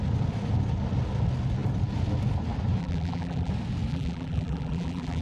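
Steady rumble of a car driving through water running across a flooded road, heard from inside the cabin, with the hiss of tyre spray and rain against the windshield.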